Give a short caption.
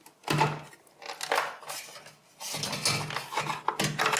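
Light scattered clicks, taps and rustles of cables and plastic connectors being unplugged from a desktop PC motherboard.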